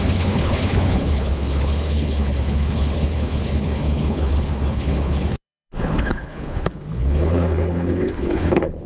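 A car engine runs with a deep, steady low rumble as a 1950s car pulls away. It cuts off abruptly, and a second car then accelerates past, its engine note rising in pitch.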